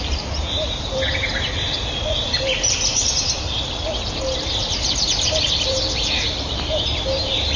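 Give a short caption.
Several songbirds singing at once, a dense mix of high chirps and trills that keeps going throughout.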